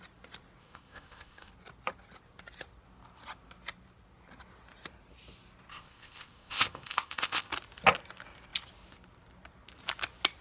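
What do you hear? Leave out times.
Pokémon trading cards handled by hand.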